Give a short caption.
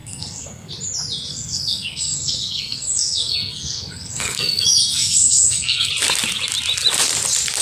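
Many small birds chirping and calling, short quick chirps overlapping throughout.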